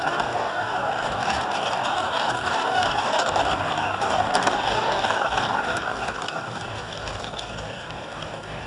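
HO-scale model freight train rolling past on garden track: a steady rattling rumble of small metal wheels on the rails, with many light clicks. It fades over the last few seconds as the last cars go by.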